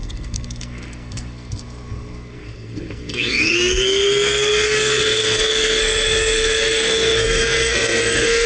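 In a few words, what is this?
rotary tool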